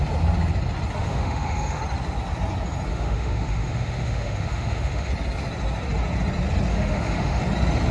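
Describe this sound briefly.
City street traffic: the steady low rumble of passing vehicles and buses.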